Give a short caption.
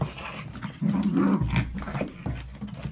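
Small fluffy dog growling in short repeated bursts while it wrestles with a cat, with scuffling knocks on a hard floor.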